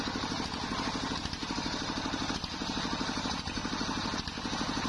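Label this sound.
circular saw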